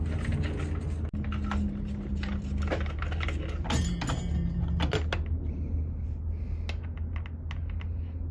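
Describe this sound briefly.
Light clicks and clatter of a Hilti cordless angle grinder being handled while its cutting disc is changed by hand, over a low steady hum.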